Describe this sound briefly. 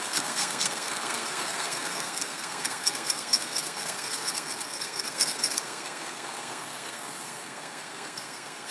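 Lathe tool bit being hand-honed in the tool post with a small fine sharpening stone: quick rasping rubbing strokes of stone on the steel edge to restore its sharpness after cutting into weld.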